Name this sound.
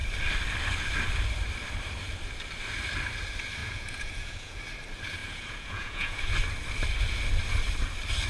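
skis on snow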